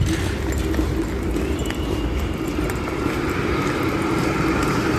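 Steady low rumble of distant road traffic, with a faint engine whine drifting in pitch above it.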